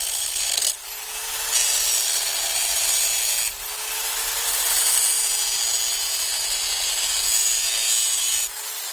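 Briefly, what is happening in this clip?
DCA angle grinder cutting and grinding steel, a continuous loud grinding with a motor whine that wavers and dips as the disc bites.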